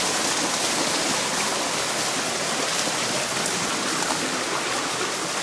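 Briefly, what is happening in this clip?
Water rushing steadily from a small waterfall and its stream, an even splashing hiss.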